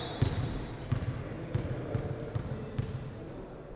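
A ball being bounced on a sports-hall floor, making sharp echoing thuds about two a second.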